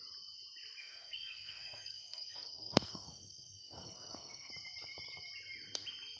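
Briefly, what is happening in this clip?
Insects making a steady high drone.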